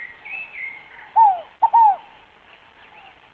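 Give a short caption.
Scaled dove (rolinha fogo-apagou) cooing.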